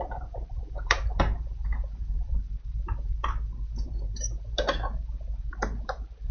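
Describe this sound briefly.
Scattered light clicks and taps of hands working inside a desktop PC case as the CMOS coin-cell battery is taken out of its holder and set down on the metal chassis to reset the BIOS, over a low steady hum.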